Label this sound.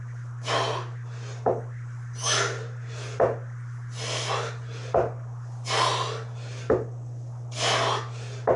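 breathing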